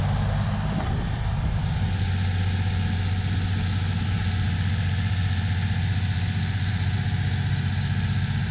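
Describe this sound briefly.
Allis Chalmers 4W-305 tractor's turbocharged six-cylinder diesel running steadily under load while pulling a disk ripper.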